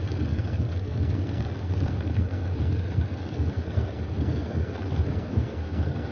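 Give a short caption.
Steady noise inside a car's cabin driving in heavy rain: rain hitting the roof and windshield and tyres hissing on the wet road over a constant low rumble, with the windshield wipers running.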